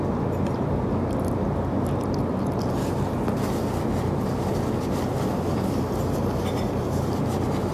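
Paper napkin rustling and crinkling as fingers are wiped, over a steady low hum and hiss; the crackling gets busier from about three seconds in.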